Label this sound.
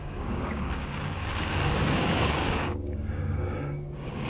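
blowing on tinder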